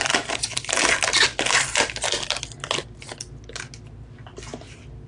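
Foil wrapper of a basketball trading-card pack being torn open and peeled off the cards, a dense crackle for about three seconds, then a few soft ticks of cards being handled.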